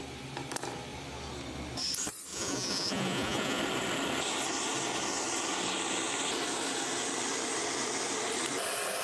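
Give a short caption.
Steady workshop machine and gas-burner noise.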